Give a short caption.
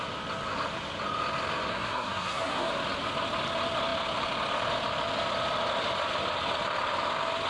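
International WorkStar single-axle dump truck's diesel engine running as the truck maneuvers at low speed.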